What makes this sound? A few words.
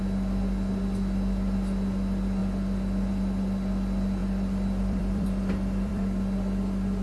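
parrot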